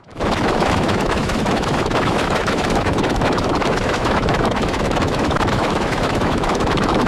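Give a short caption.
Loud, harsh noise with no clear tune or pitch, spread evenly from deep to high.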